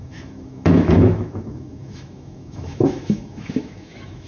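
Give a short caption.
Handling knocks on a tabletop: several separate thumps and clunks as paint tins and a plastic mixing cup are moved about.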